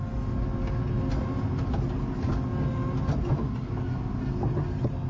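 ASV RT-40 compact track loader's diesel engine running steadily under load, with a few scattered knocks as broken concrete slabs shift in its bucket.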